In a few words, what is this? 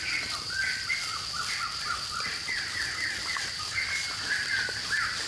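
bird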